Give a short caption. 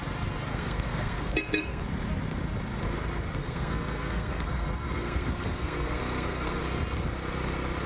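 Honda Wave 125i, a 125 cc single-cylinder underbone motorcycle, riding along at steady cruise with engine and road noise.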